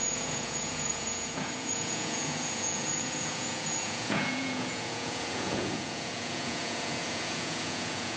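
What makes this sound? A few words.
machinery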